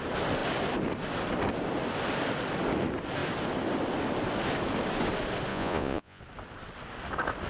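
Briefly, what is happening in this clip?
Wind noise from air rushing past an RC glider's onboard camera microphone, a steady rush.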